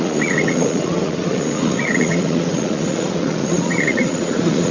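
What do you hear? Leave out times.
Outdoor insect chorus: a steady high chirring that pulses rapidly.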